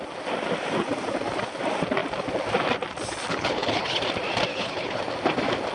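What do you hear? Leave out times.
Wind buffeting the microphone of a bicycle-mounted camera at about 25 mph: a continuous rushing noise full of irregular crackling gusts, with no letup.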